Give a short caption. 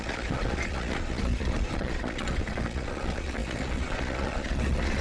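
A mountain bike is being ridden over rough, rocky trail.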